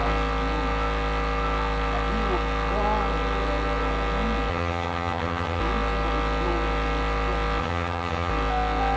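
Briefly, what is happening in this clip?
Electrical mains hum and buzz on the audio feed, made of many steady tones at once.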